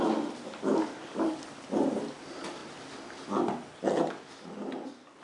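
Two Cardigan Welsh Corgi puppies play-fighting, giving short growls in quick succession, about one every half second, with a brief lull near the end.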